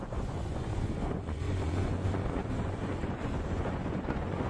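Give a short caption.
Motorcycle engine running as the bike pulls away and rides along a road.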